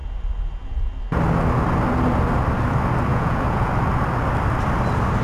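Low vehicle rumble that switches abruptly, about a second in, to a louder, steady rushing rumble with a low engine hum underneath.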